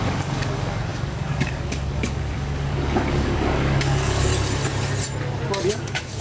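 Water swishing and splashing in a basin as a fish knife is rinsed, over a steady low hum, with a few sharp knocks near the end.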